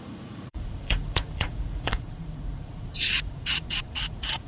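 A lipstick case being handled by gloved fingers. First come four sharp clicks, then about a second later a quick run of short scratchy rubbing strokes.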